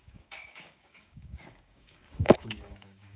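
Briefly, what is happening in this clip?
Scattered knocks and footfalls on a wooden floor as someone moves about handling a phone camera.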